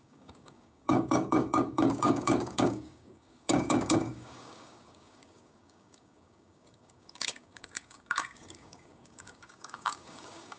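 A quick, even run of sharp clicks, then a few more, like a gas hob's spark igniter lighting a burner. Later come scattered light cracks and taps as an egg is broken open over a small frying pan.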